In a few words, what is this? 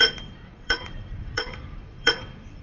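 fork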